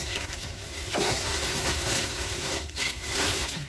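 Plastic packaging crinkling and rustling as it is handled: courier poly mailers and clear plastic wrap, with a few sharper crackles.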